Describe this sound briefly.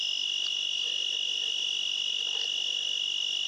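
A steady, high-pitched chorus of crickets.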